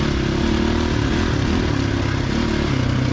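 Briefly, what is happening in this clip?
450 four-stroke enduro dirt bike engine running continuously while being ridden, its pitch rising and falling with the throttle.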